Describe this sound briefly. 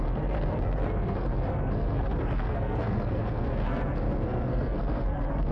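Steady, loud road and wind noise inside a car driving at highway speed, picked up by a dashboard camera's microphone.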